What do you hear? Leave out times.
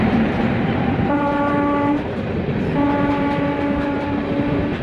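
A train passing close by on the next track.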